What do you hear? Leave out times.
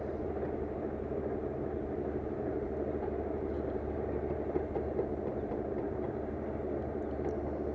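Steady hum of the diesel locomotive and rail transporter hauling the Proton-M rocket along the track.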